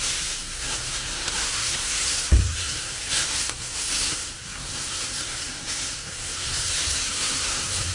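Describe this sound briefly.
Plastic bags and bubble wrap rustling and crinkling as a taped parcel is cut open with a utility knife and unwrapped.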